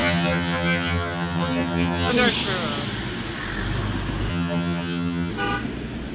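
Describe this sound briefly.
Mercedes-Benz O405 city bus with its OM447h diesel and ZF 5HP500 automatic gearbox pulling away and driving past.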